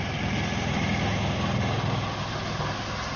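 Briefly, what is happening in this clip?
Drum wood chipper running.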